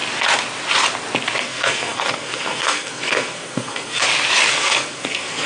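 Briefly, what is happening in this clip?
A utensil stirring dry, crumbly cookie dough in a plastic mixing bowl: an irregular run of clicks and scrapes as it knocks and drags against the bowl and through the flour mixture.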